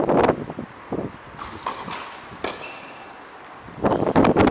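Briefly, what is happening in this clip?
Tennis rally: sharp hits of the ball on racket strings a few times.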